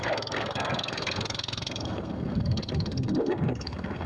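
Two-wheeler riding along a road: steady engine, wind and road noise. The high hiss drops away about halfway through.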